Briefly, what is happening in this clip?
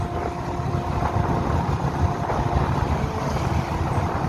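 Yamaha motorcycle engine running steadily as it is ridden along a road, with road and wind noise.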